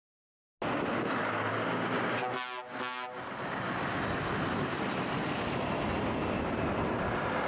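Heavy trucks in a slow parade driving past, diesel engines running, with two short horn toots about two seconds in. The sound cuts in abruptly about half a second in.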